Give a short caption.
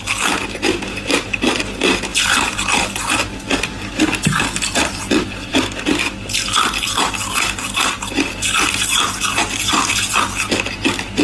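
Hard ice being bitten and crunched between the teeth, close to the microphone.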